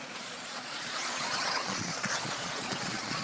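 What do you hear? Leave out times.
Several radio-controlled off-road buggies racing, their motors and tyres making a continuous high, hissy sound that swells and fades as the cars pass.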